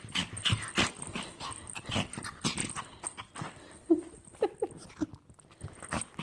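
Japanese Chin dog greeting its owner in excitement: a busy run of short snuffling and rubbing noises, with a few brief whimpers about three and a half to four and a half seconds in.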